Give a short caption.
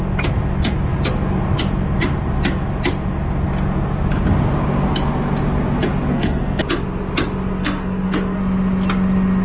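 A heavy wrecker's diesel engine running steadily.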